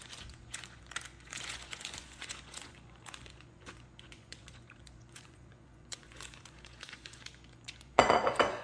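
Plastic zip-top bag crinkling and rustling as marinated chicken wings are tipped from a glass bowl into it and pressed down inside, with light clinks of the glass bowl. There is a louder burst of rustling about a second before the end.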